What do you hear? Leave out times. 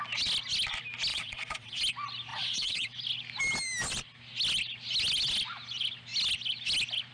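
Juvenile ospreys calling on the nest: a continuous run of rapid, high, piercing chirps, typical of young ospreys begging for food while a fish is being eaten.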